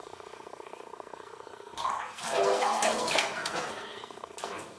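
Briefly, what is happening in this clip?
Orange domestic cat yowling and growling in protest at being bathed, in three loud outbursts.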